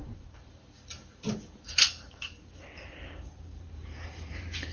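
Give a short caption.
A person walking while handling a phone: a few scattered scuffs and clicks.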